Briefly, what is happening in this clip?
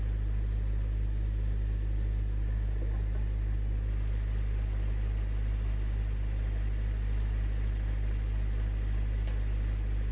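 Honda Civic Si's four-cylinder engine idling steadily just after a cold start, a constant low hum.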